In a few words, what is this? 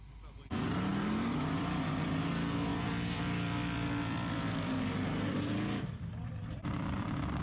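race car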